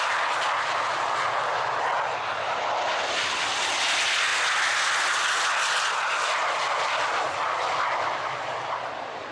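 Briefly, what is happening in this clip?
BAE Hawk T1 jets of the Red Arrows taking off in formation, their Adour turbofans running at full power in loud, continuous jet noise that rises and falls in pitch as the aircraft roll past and climb away.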